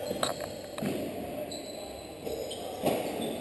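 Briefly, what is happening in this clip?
Lacrosse balls knocking off the floor, boards and goalie during a shooting warm-up, several separate echoing knocks.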